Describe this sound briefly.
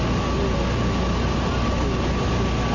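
Diesel-hauled passenger train rolling along, heard from on board.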